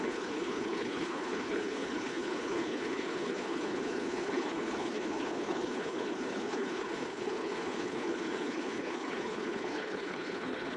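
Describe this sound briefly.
Stand mixer running steadily, whipping cream in its steel bowl. The cream is not yet stiff and needs a little longer.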